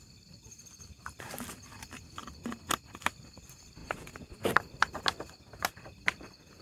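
Plastic handling noise: a plastic water bottle crackling and being capped, and a plastic food box being handled, giving a string of sharp clicks and crinkles from about one and a half seconds in. Faint steady insect chirring runs behind.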